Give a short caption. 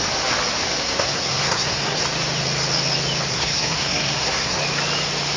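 Steady, high-pitched chorus of insects in the trees.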